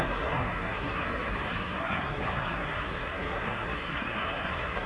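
Motorcycle engine running steadily while riding at road speed, heard from the saddle, blended with a steady rush of wind and road noise.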